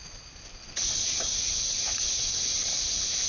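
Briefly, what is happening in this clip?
Daytime insect chorus buzzing at a high pitch.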